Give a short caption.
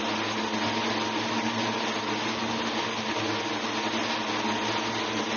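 Textile mill spinning frames running. The many spindles make a loud, steady whir with a constant hum and a thin steady whine on top.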